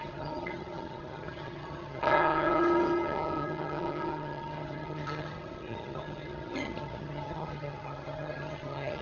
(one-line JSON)
{"title": "l'isle sur la sorgue, rue de la republic, church bells", "date": "2011-08-23 10:35:00", "description": "At the the weekly sunday market in one of the small alleys of the village. The noon church bells of the old cathedral.\ninternational village scapes - topographic field recordings and social ambiences", "latitude": "43.92", "longitude": "5.05", "altitude": "65", "timezone": "Europe/Paris"}